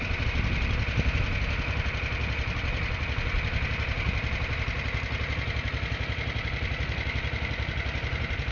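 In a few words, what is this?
boat engine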